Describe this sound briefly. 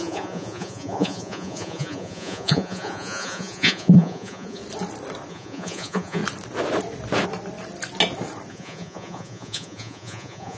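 Close-miked eating sounds: wet chewing and lip smacks of a mouthful of curry-soaked rice, with fingers squishing and mixing rice on the plate between bites. Short clicks and smacks come irregularly.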